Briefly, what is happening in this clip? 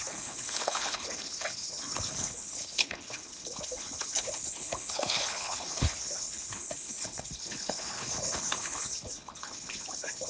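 Footsteps crunching and rustling on leaf litter and twigs, with scattered short snaps, over a steady high hiss of forest ambience.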